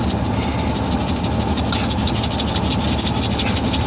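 Hands rubbing quickly against each other, skin on skin, in a steady run of many short strokes.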